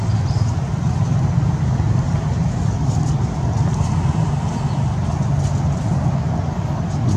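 Steady low motor rumble, like an engine running at idle.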